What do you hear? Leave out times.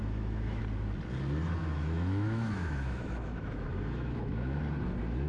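Snowmobile engine heard from the rider's own sled, running steadily at low speed.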